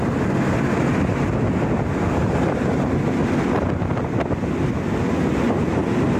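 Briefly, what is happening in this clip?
Wind buffeting the microphone on the open deck of a container ship under way, over the ship's steady low rumble and the rush of its wake alongside.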